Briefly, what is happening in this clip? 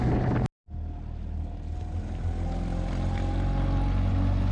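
Boat engine running steadily under way, with wind on the microphone, heard in several short clips cut together.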